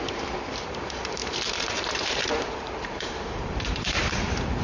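Vinyl wrap film crinkling and crackling faintly as it is handled and trimmed with a knife blade along the back of a grille: a scatter of small crackles, with a few sharper clicks about three and four seconds in.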